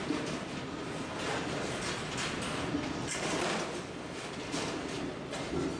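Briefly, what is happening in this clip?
Batting-cage machinery rumbling and clattering steadily.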